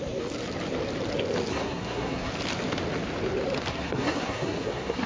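Flock of feral rock pigeons cooing while being fed, with a few sharp clicks, the loudest about three and a half seconds in and another about a second later.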